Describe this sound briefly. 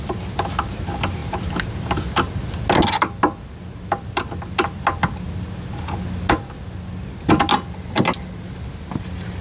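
Hand tools on the metal terminal nuts of a battery disconnect switch: irregular sharp clicks and taps of pliers and a screwdriver as the nuts are held and tightened.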